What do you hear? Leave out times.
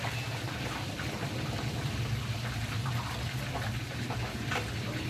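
Samsung Activ Dual Wash top-load washing machine running after its repair: water pours into the tub over a steady low hum, with a few faint clicks, and no fault noise is heard.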